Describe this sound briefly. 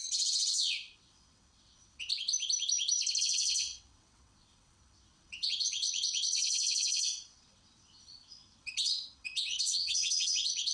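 European goldfinch singing.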